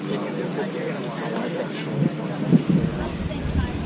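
Insects chirping in repeated short, high-pitched trills, over faint distant voices. A couple of dull thumps come a little past halfway, the second one louder.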